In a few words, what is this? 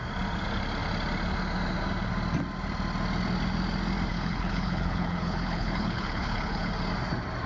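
truck engine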